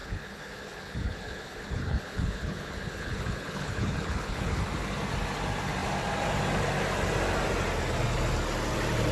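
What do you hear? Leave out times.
Compact tractor engine running.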